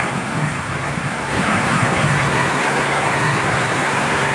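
Heavy rain pelting a corrugated zinc sheet roof and pouring off its eaves in a dense, steady rush that grows louder about one and a half seconds in.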